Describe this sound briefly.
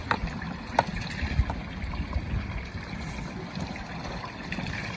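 Knocks and scrapes of a green plastic compost bin being rocked and tilted off its compost pile.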